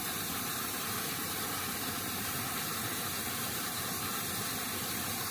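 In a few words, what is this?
noise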